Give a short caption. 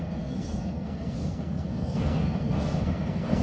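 Steam-hauled passenger train crossing a steel bridge: a heavy rumble that starts suddenly, with the wheels clicking over the rail joints in a regular rhythm.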